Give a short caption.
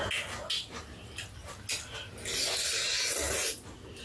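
Slurping of ramen noodles: a run of short, noisy slurps.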